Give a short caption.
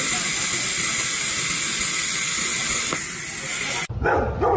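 TIG welding arc on a stainless steel exhaust pipe.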